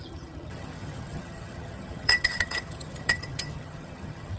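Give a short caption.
Several light clinks of metal pliers against a glass cylinder holding liquid, the glass ringing briefly after each.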